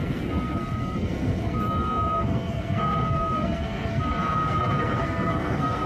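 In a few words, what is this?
backup alarm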